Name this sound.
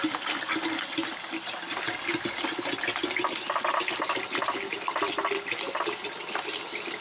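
pouring water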